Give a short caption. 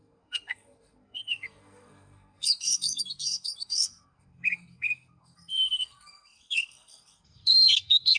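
Oriental magpie-robin singing.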